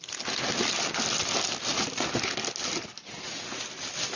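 Black plastic garbage bag and the crumpled paper and plastic packaging inside it crinkling and rustling as a hand pushes the trash down.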